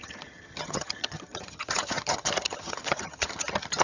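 Clear polythene bags crinkling and rustling in a plastic storage box as a hand sorts through them, with many small crackles and ticks starting about a second in.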